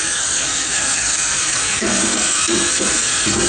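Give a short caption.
Ground beef and onion sizzling steadily as they fry in a nonstick pan.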